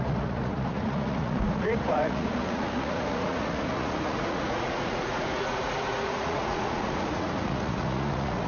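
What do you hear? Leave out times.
In-car sound of a late model stock car's V8 engine running steadily at a low, even pitch.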